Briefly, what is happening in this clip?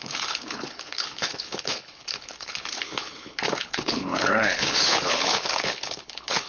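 Plastic postal wrapping crinkling and tearing as it is pulled off a package by hand, with many sharp crackles.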